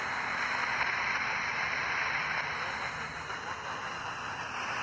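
Steady hiss of shortwave static from the speaker of a Tecsun PL-310ET portable radio.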